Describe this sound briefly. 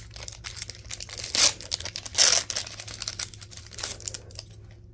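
Foil wrapper of a Pokémon trading-card booster pack being torn open and crinkled.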